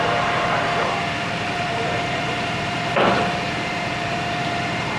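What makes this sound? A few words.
tow truck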